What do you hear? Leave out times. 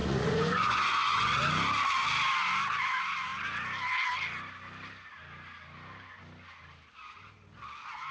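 Cars drifting.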